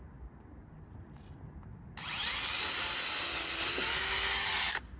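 Cordless drill driver boring a pilot hole for a coated deck screw through a 1x2 wooden slat: a whine that rises as the motor spins up nearly two and a half seconds in, runs steadily for about three seconds, then cuts off suddenly.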